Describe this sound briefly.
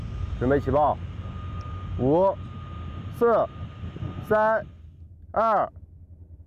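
A man speaking in short phrases, with pauses between them, over a low steady rumble from the open-pit mine.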